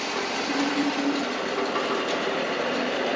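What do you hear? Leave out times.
Wood-Mizer LT40 Wide portable bandsaw mill running steadily as its saw head travels down the bed, sawing a sycamore log.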